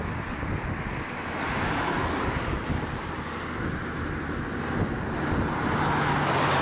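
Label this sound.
wind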